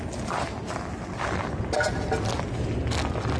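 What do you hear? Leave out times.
Footsteps on charred debris and gravel, a few irregular steps.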